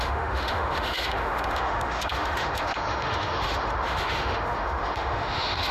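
Steel plates of a OneTigris Rocuboid flat-pack wood stove being handled and taken apart, with a few sharp metal clicks and light scrapes over a steady background hiss.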